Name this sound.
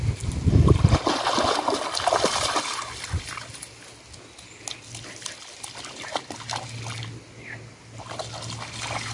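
dog splashing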